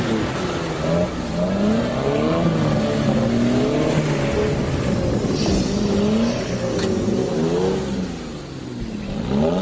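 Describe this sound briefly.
Suzuki Vitara engine revving up and down over and over under load as the 4x4 works through rutted mud.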